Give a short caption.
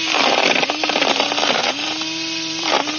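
Flywake Bionic grass trimmer's motor whining steadily, its pitch dipping briefly again and again as the head cuts into the grass and weeds.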